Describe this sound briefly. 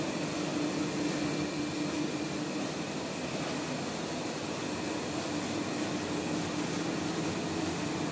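1987 Gazelle 6 IMR reel-fed printing press running, a steady mechanical hum with a constant low drone as the paper web runs through its rollers.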